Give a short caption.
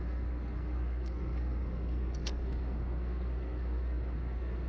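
Steady low drone of a fishing boat's engine running, with a few faint clicks now and then.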